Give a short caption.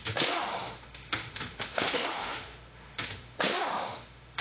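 Pneumatic wrench driving the ring gear bolts out of a stock differential carrier in short, repeated bursts, each winding down in pitch as it stops.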